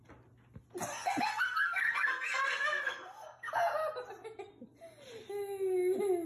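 Hearty laughter in quick, high-pitched bursts starting about a second in, then a long held vocal sound near the end that drops in pitch as it stops.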